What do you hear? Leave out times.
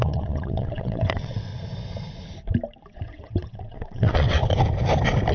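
Diver breathing underwater through a regulator, heard from a head-level camera.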